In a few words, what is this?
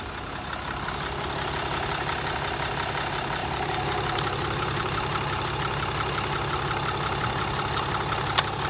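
car engine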